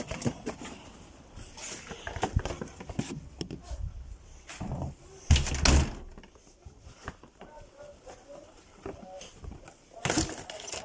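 Groceries and the phone being handled: scattered knocks, taps and rustles, with a louder bump about five seconds in.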